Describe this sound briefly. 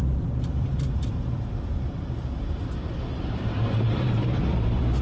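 Steady low rumble of a car's engine and tyres while driving along a town street.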